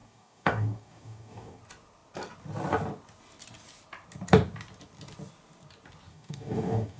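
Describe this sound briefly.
Plastic K'nex rods and connectors clicking and snapping together by hand: faint, irregular clicks with a few louder knocks.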